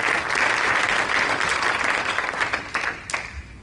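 Audience applauding, the clapping fading away about three seconds in.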